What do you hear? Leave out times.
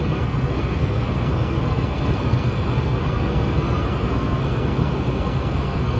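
A truck-mounted Rotobec 910 knuckleboom loader working off a Western Star's diesel engine, which runs steadily under the hydraulic load while the grapple loads brush.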